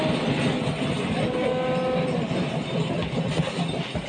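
An audience applauding: a dense, steady clatter of many hands.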